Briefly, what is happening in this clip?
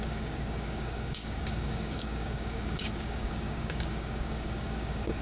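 A handful of light clicks and taps from needle-nose pliers and a circuit board being handled and set down on a wooden workbench.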